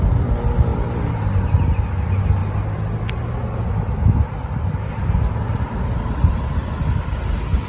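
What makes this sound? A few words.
insect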